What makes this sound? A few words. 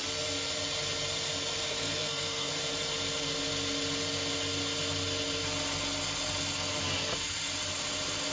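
electric drill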